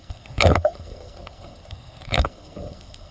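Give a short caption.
Muffled underwater sound picked up through a GoPro's waterproof housing.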